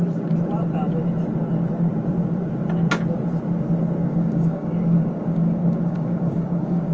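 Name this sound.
air syringe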